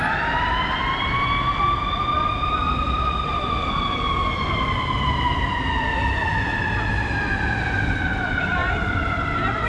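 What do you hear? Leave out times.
Emergency vehicle siren sounding a slow wail over city street traffic.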